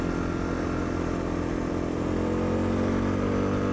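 1997 Yamaha Big Bear 350 ATV's single-cylinder four-stroke engine held at full throttle as the quad speeds up, its pitch climbing slowly in the second half.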